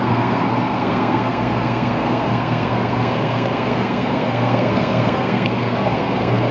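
Hot water poured in a thin, steady stream from a gooseneck kettle into a glass French press onto ground coffee, over a low steady hum.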